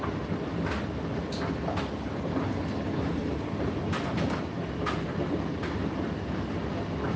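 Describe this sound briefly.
Indesit IDC8T3 8 kg condenser tumble dryer running, a steady low rumble and hum from the turning drum, with irregular clicks and knocks as the load tumbles inside.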